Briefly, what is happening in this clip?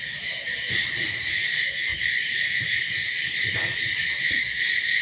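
A steady, shrill chorus of night insects such as crickets, with faint rustling of paper being pressed and creased by hand a few times.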